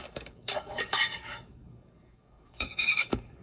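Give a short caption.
A metal knife clinking and scraping against dishes while a slice of French toast is moved onto a ceramic plate, in two short clusters of clinks with quiet gaps between them.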